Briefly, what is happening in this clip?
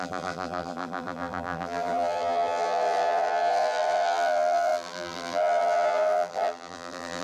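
Kerr Stuart steam locomotive running with its train of carriages: a steady, noisy rush of engine and wheel sound.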